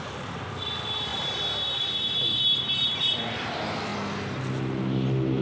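Road traffic running past on a highway. About half a second in, a high tone holds for nearly three seconds. From about four and a half seconds in, a steady low pitched drone comes in.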